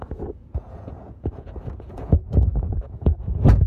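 Irregular knocks and clatter of an HP Laser MFP printer's plastic covers and casing being handled and pushed into place, with the loudest knocks about two and a half and three and a half seconds in.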